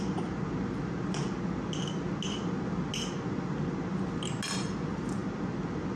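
Metal knife and fork clinking and scraping against a ceramic bowl while cutting steak. There are about eight light, ringing clinks, and the sharpest comes about four and a half seconds in.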